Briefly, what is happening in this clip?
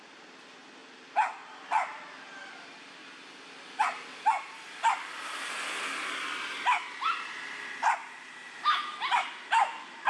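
Small dog barking repeatedly in short, sharp clusters of two to five barks with brief pauses between them.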